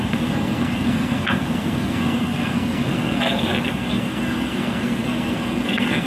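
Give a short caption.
Steady low rumble and hum on a band-limited launch-control voice loop, with three short, faint fragments of voice.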